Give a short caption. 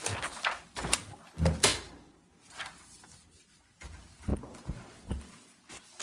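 Papers being shuffled and set down on a wooden lectern close to its microphone.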